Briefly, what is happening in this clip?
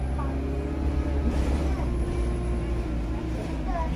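Bus engine running and road rumble heard from inside the passenger cabin.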